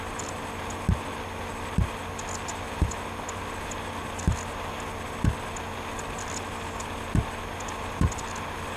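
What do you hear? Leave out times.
Computer mouse clicking: about a dozen single sharp clicks at irregular intervals.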